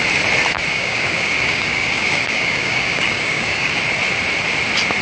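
Woodland ambience: a steady high-pitched hum over an even hiss, with three sharp snaps of dry leaf litter and twigs underfoot, a little under a second in, in the middle and near the end.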